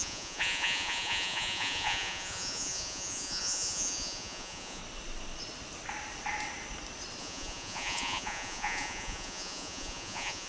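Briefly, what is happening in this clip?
Forest ambience: insects droning steadily.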